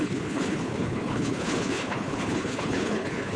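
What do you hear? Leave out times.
Stainless-steel passenger carriages rolling past close by: a steady rumble of steel wheels on rail, broken by repeated clacks as the wheelsets go past.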